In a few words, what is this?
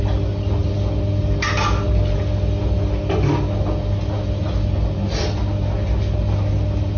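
cutlery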